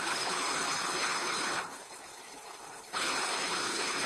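Electric motor of a power drain-cleaning machine run in two short bursts of a second or so each, starting and stopping abruptly, with a steady whine while it runs.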